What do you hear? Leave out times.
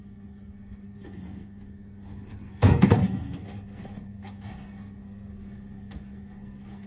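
Gas oven running with a steady low hum.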